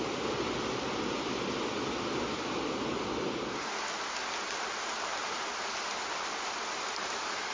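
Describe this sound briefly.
iOS 15's built-in Background Sounds play one after another as the selection changes. First comes 'Ocean', a surf-like noise heavy in the low end.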